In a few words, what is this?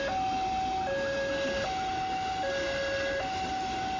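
level crossing alarm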